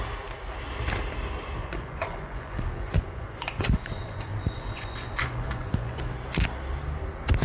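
Small amber glass bottle being handled and capped on a countertop: a few separate sharp clicks and knocks of glass and cap, with faint handling noise between them.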